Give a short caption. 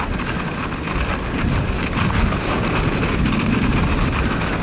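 Wind rumbling on the microphone over the steady hiss of a bicycle rolling along a snow-covered track, with a couple of sharp knocks from bumps.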